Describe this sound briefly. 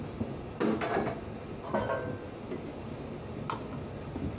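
Stainless saucepan and metal spoon clinking and knocking as plum jam is scraped from the pan into a plastic canning funnel over a glass jar: about half a dozen separate clinks.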